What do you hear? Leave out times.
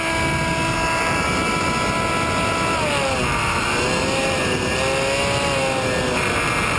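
RC model airplane's motor and propeller whining steadily in flight, with wind rushing over the onboard microphone.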